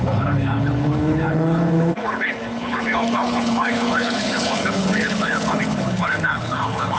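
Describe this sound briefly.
Several jokkis (folk-racing) car engines racing on a gravel track, revving up and dropping back over and over as the drivers shift and lift through the corners.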